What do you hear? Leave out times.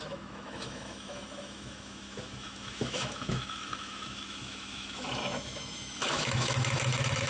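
Wilesco D145 toy steam engine and its belt-driven workshop models.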